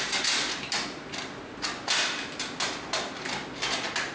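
Irregular sharp knocks and clicks of a sheet-metal tray being fitted against a photo booth's metal door panel, the loudest knock near the end.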